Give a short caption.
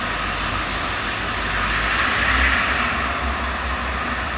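EMD GP38-2 diesel freight locomotives running as the train moves slowly away.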